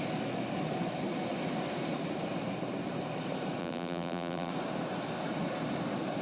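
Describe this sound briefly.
Boeing 747-400 jumbo jet's four turbofan engines running at taxi power: a steady jet rush with a high whine.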